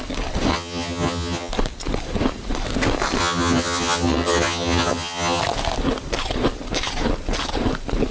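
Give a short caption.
Crushed ice being bitten and chewed: a dense run of crisp crunches and crackles.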